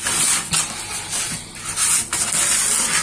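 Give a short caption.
A hand rubbing a mixture of coarse table salt and nitrite curing salt into a raw pork loin in a plastic bowl, dry-salting the meat for curing. The gritty, scratchy rubbing comes in repeated strokes, with light ticks of salt grains.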